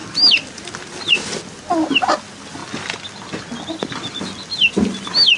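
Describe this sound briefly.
Two-week-old chick peeping as it is handled: about ten short, high cheeps, each falling in pitch.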